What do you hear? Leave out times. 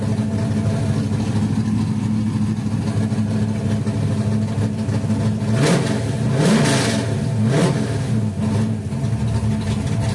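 Car engine idling through 2.5" Dynomax Super Turbo mufflers on a 3" catted X-pipe, blipped up in revs several times.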